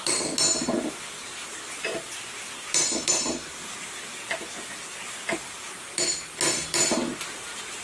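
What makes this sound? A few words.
hammer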